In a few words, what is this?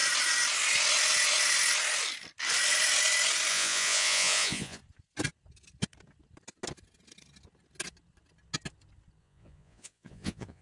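power tool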